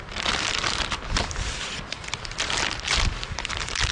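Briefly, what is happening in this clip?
Plastic food packaging crinkling and rustling in irregular bursts as lunch is unpacked.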